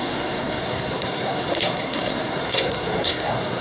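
Small scissors snipping through a thin wooden cutout: a few faint, short snips spread over a couple of seconds.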